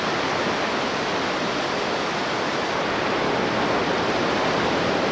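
Steady rush of surf breaking and washing up a flat sandy beach.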